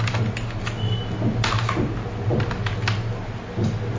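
Computer keyboard keys being pressed as digits are typed, a quick run of clicks near the start and a few louder single presses later, over a steady low hum.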